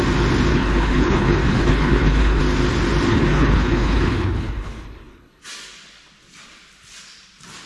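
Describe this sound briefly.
Two-stroke Lynx snowmobile engine idling steadily to warm up.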